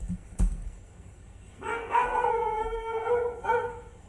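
A few keyboard clicks, then about two seconds in a high-pitched, drawn-out call begins. It holds one steady pitch, breaks briefly in the middle, and resumes until just before the end.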